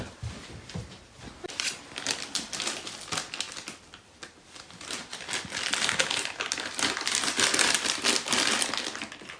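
Plastic snack packets crinkling and crackling as they are handled, getting louder and denser about halfway through.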